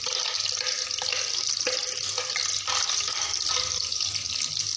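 Minced garlic sizzling in hot ghee in a kadhai, a steady hiss with many small crackles as the garlic fries.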